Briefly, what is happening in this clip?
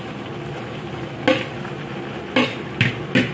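A spatula knocks against the pan as cabbage and Chinese pechay are stirred into a saucy pork-and-vegetable dish. A steady low background comes first.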